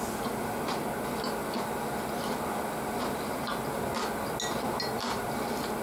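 Eating sounds: chewing and mouth noises, with scattered sharp clicks of wooden chopsticks against ceramic dishes, the loudest few in the second half.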